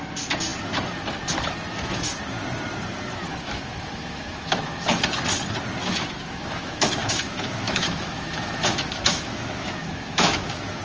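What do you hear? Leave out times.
Automated side-loader garbage truck's lift arm dumping a cart: repeated metallic clanks and bangs of the cart and arm over the running truck engine, with a hydraulic whine that rises and falls.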